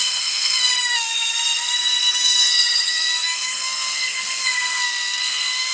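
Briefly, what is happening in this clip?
Handheld trim router running at high speed as its bit rounds over the edges of a wooden chair armrest, a high whine that wavers in pitch as the cut loads and frees the motor.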